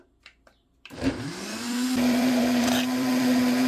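Countertop blender: a few light clicks of its control buttons, then about a second in the motor starts. It spins up quickly to a steady high speed and runs on evenly, blending a thick smoothie of spinach and frozen fruit.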